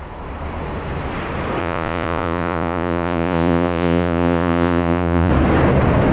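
Jet roar of a large four-engine jet transport plane, a steady rushing noise that grows louder as the aircraft approaches.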